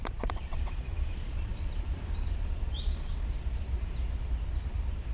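A small bird repeating short, high, downward-sliding chirps, about two a second, over a steady low rumble. Two sharp clicks come about half a second in.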